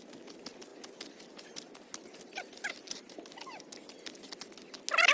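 An animal calling: two loud calls close together about five seconds in, then a shorter one, over faint scattered clicks.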